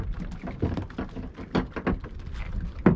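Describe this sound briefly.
Irregular thuds and taps on a small fibreglass boat as freshly caught mackerel are unhooked and flap on the deck, over a steady low rumble.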